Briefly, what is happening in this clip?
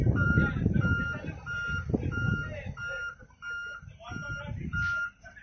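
Backhoe loader's reversing alarm beeping steadily as the machine backs up, over a loud, uneven low rumble.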